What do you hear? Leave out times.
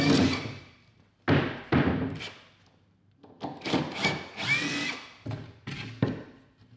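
Cordless drill backing screws out of a plywood crate in several short runs, its motor whining up and down in pitch, with a few sharp knocks of wood.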